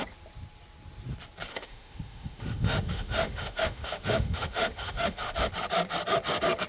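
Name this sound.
hand saw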